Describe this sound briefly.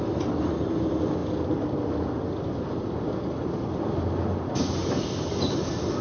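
Mercedes-Benz O345G articulated city bus with its diesel engine idling steadily at standstill.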